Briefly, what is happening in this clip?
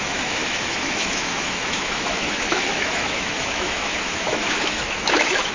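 Rain falling steadily on standing floodwater.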